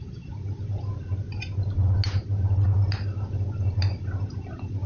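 Kitchen utensils clinking sharply about three times near the middle, over a low, uneven hum.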